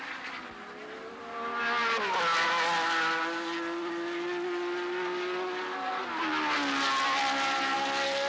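High-revving 1969 Tasman Formula single-seater racing engines passing along a wet straight, each engine note holding a steady pitch and then dropping sharply, about two seconds in and again about six seconds in, over the hiss of tyres throwing up spray.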